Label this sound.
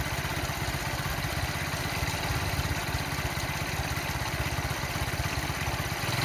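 auto-rickshaw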